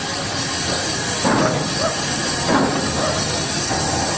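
Small steam locomotive hauling a train at low speed: a steady hiss of steam with a few louder beats as it works along.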